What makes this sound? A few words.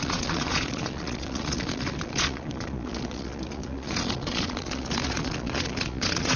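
plastic packet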